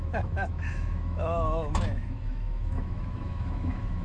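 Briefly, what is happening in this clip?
Caterpillar D6 crawler dozer heard from inside its cab: the diesel engine runs steadily with a deep hum and a steady high whine as the dozer is driven and turned.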